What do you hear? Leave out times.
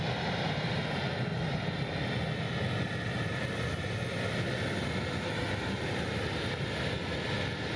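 165,000-pound tracked rock trencher sawing through rock: loud, steady machine noise from its diesel engine and cutting chain.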